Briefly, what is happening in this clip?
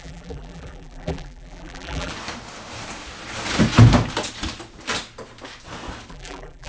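Handling noise from unpacking a mini-split indoor unit: cardboard and packaging rustling and scraping, with scattered knocks.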